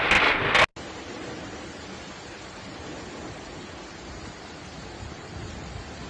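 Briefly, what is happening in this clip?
Hail pelting down hard: a loud, dense clatter of hailstones striking surfaces.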